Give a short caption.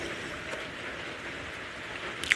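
Hand-eating sounds: fingers squishing and mixing basmati rice with egg curry on a plate, with irregular short wet clicks and smacks.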